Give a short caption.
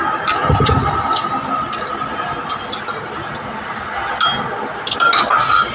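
Cutlery clinking against dishes: a few light clicks.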